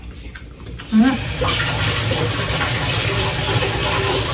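A steady hiss that starts about a second in and holds evenly.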